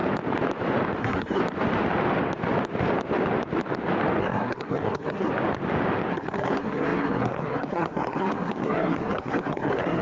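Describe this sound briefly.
A large aerial fireworks display.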